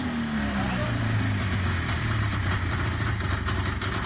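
500cc two-stroke Rotax snowmobile engine running: its revs fall away just after the start, then it holds a steady idle.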